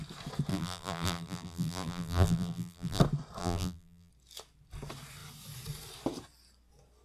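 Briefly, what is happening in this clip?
Cardboard shipping box being opened by hand and a shrink-wrapped book slid out: irregular bursts of cardboard tearing, scraping and rustling.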